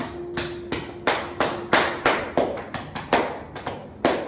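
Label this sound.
hand tapping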